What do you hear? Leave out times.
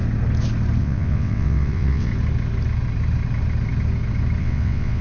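A four-wheel-drive's diesel engine idling steadily with an even low throb.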